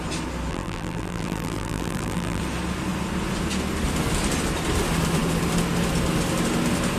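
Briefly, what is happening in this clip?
Bus engine and road noise heard from the front of the cab while driving.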